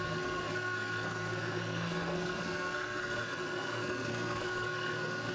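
A loud, steady mechanical drone like a running motor or power tool, with several constant whining tones over a noisy hum.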